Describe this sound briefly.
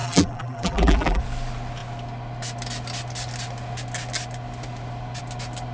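Objects being handled and set down on a wooden table and shelf: scattered knocks, clacks and rustling, over a steady low hum.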